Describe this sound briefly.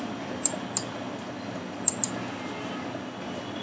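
Computer mouse clicks, about a dozen short sharp clicks at irregular intervals, over a steady low background hum.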